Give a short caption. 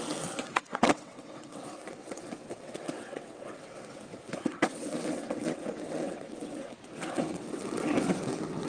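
Skateboard wheels rolling over pavement.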